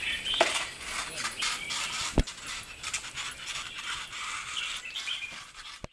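Bull terrier panting and snuffling as it noses and pushes an old rubber tyre across concrete, with scraping and clicking throughout and one sharp knock about two and a half seconds in. The sound cuts off suddenly near the end.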